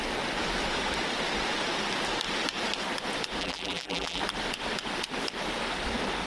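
Steady rush of a running creek, with a quick run of about a dozen sharp clicks, roughly four a second, starting about two and a half seconds in: fence wire and a plastic insulator being worked onto a steel T-post.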